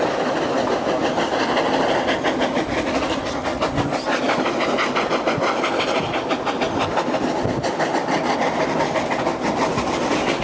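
Steam-hauled train heard from inside a passenger carriage: steady running noise with a fast, regular beat, as the locomotive chugs up a steep gradient.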